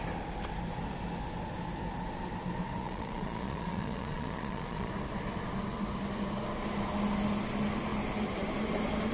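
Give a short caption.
Athens Metro line 2 train running between stations, heard from inside the car: a steady rumble of wheels on rails.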